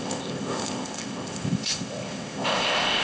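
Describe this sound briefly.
Two sharp clicks against a low background.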